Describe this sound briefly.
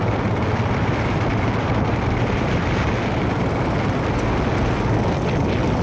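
Royal Enfield Himalayan's single-cylinder engine running steadily under way, with wind rushing over the microphone.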